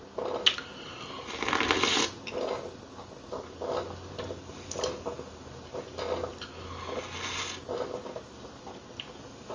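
A person sipping latte from a ceramic cup, with a longer slurping sip about two seconds in and another near eight seconds. Light knocks of ceramic cups being set down and picked up on the counter come between them.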